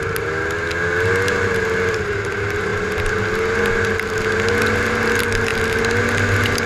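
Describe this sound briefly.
Snowmobile engine running under way, its pitch rising and falling with the throttle over a steady higher whine.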